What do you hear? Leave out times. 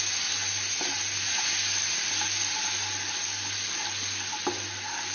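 Hot oil sizzling steadily in a nonstick kadhai as ginger-garlic paste and ground spices fry, stirred with a spatula that knocks lightly on the pan a few times.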